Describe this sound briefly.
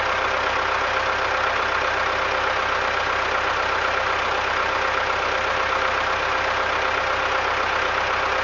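ZIL 'Bychok' truck's diesel engine idling steadily, running to supply compressed air from its air system.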